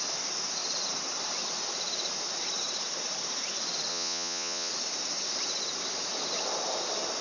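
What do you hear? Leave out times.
Evening insect chorus from a rice paddy: a steady high shrill of crickets or similar insects, with a pulsing chirp repeating at an even pace underneath.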